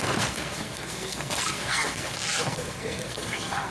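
A sharp knock, then a few faint, short rustling and scraping handling noises.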